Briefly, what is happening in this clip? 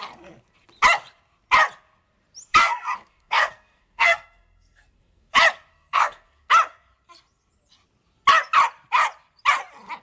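Small terrier puppy barking sharply and repeatedly at a string trimmer head.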